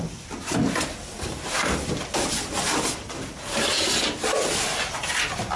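Cardboard packaging being handled: the carton's flaps and inserts shifted and a small cardboard accessory box taken out and opened. About seven irregular knocks and scrapes, with a stretch of rustling about three and a half seconds in.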